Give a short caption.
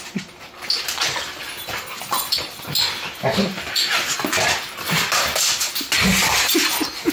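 Two yellow Labrador retriever puppies play-fighting: a string of short, irregular dog vocal noises and scuffles.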